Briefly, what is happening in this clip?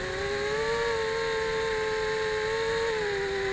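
Brushless motors and propellers of a Martian 2 FPV quadcopter, heard through its onboard camera: a steady electric whine whose pitch sags.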